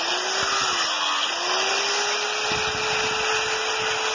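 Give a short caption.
Electric angle grinder with an abrasive sanding disc sanding wood, a rasping grind over the motor's whine.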